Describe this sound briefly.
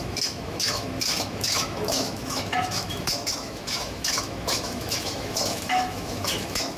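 Metal utensils clanking and scraping against a steel wok as vegetables are stir-fried, over a steady low rush.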